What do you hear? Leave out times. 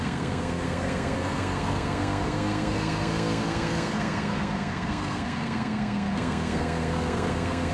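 On-board sound of a racing kart's engine at full race pace: the pitch climbs steadily along each straight.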